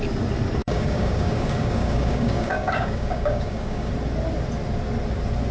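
A pot of potatoes boiling on a gas stove, with a steady bubbling hiss. A few ringing metallic clinks come about two and a half seconds in as a metal lid is set on the pot.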